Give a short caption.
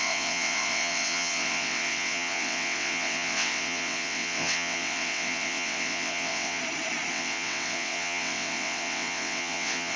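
Band sawmill blade cutting lengthwise through a log, a steady high-pitched saw whine over the rush of the cut with the mill's motor running underneath.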